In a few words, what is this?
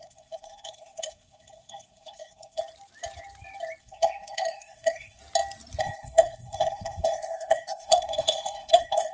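sheep bell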